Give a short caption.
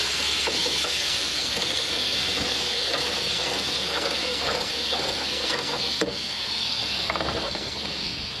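Compressed air rushing out of a trailer's air-ride suspension airbags as they are deflated.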